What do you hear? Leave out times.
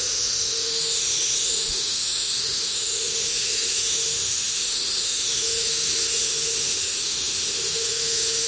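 Gravity-feed compressed-air spray gun hissing steadily while spraying clear coat, with a faint steady hum underneath.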